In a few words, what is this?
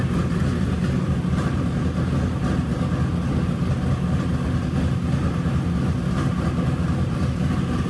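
car engine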